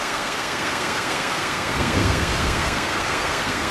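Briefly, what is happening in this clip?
Thunderstorm with heavy rain.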